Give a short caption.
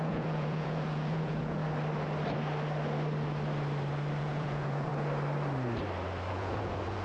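Kawasaki SX-R 1500 stand-up jet ski's four-stroke inline-four engine running at a steady cruising pitch under a rush of wind and water noise.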